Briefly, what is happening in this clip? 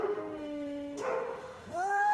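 Two cats yowling at each other in a standoff: long, overlapping wails, one low and steady, the other higher, swelling and falling in repeated drawn-out calls. This is the threat yowling cats make before a fight.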